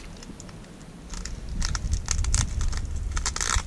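Low rumble of wind on the microphone, louder from about one and a half seconds in, with scattered crackles and rustles of string and fencing being handled at a post.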